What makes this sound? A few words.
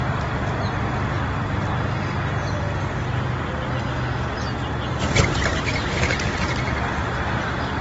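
bird wings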